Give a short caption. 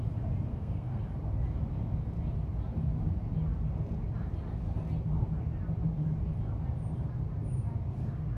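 Cabin noise of an MTR East Rail Line R-Train electric multiple unit running at speed: a steady low rumble of the train on the track.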